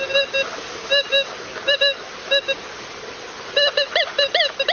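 Minelab Gold Monster 1000 metal detector signalling a very small gold nugget passed in front of its coil. It gives short beeps, mostly in pairs, for the first three seconds, then from about four seconds a quick run of chirps that rise and fall in pitch.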